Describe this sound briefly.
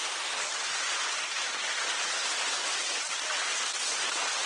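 Skis sliding and scraping over hard snow at speed: a steady hiss.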